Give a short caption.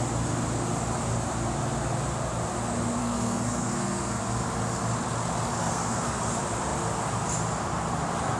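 Steady road traffic noise with a constant low hum underneath, unbroken throughout.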